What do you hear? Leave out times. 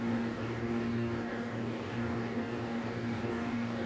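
A steady, even machine hum with a low drone and no change in level.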